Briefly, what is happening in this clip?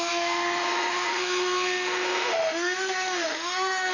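Table-mounted electric router with a bearing-guided flush-trim bit routing a hole in thick plastic.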